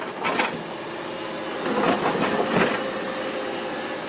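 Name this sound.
rustling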